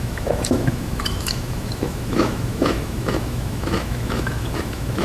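Chewing a mouthful of crunchy dill pickle spear, heard as faint, irregular, crisp crunches a few times a second.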